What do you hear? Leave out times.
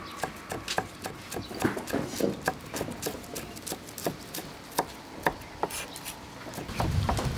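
Kitchen knife slicing cucumber on a wooden cutting board.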